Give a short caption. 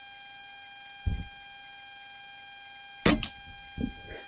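Wind buffeting the microphone in irregular gusts, with a steady faint whine from a faulty microphone underneath.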